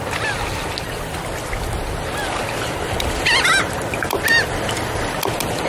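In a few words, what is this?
birds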